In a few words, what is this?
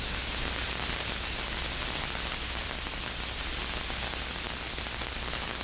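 static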